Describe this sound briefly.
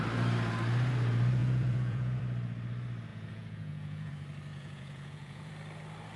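Land Rover Defender's engine running as it drives slowly over a rutted off-road track.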